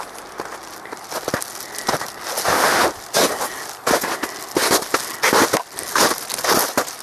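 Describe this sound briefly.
Footsteps crunching through snow and dry brush, an irregular run of crunches and rustles as the walker pushes past twigs and dead grass.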